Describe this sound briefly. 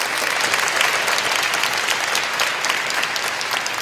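Audience of children and adults applauding.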